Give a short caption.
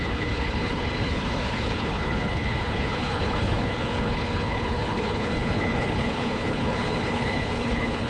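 Case IH 8250 combines running as they harvest wheat.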